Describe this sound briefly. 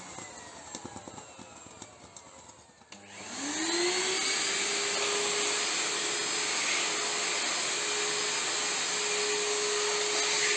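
Haeger Aquafilter Pro 1400 W water-filter canister vacuum cleaner running: the motor whine starts at once, climbs in pitch.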